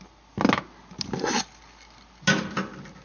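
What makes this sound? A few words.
hand tools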